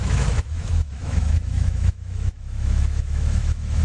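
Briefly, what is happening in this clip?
Vehicle engine heard from inside the cab while driving, a loud, steady deep drone with road noise.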